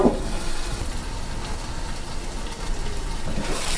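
Grilled cheese sandwich and shredded cheese sizzling on a Blackstone flat-top griddle, muffled under a metal melting dome. Near the end the dome is lifted and the sizzle turns brighter.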